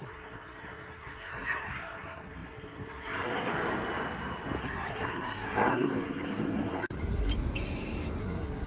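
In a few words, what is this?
jet airliner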